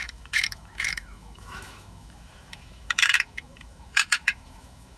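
A small metal tool scraping the inside of an aluminium battery terminal clamp to strip its powder coating for a good electrical contact. There are a few short scrapes at first, then a louder, longer scrape about three seconds in and three quick, sharp scrapes just after.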